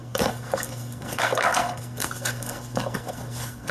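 Kitchen knife slitting the tape along the top of a cardboard box in several scraping strokes, then the cardboard flaps being pulled open, with clicks of cardboard and steel.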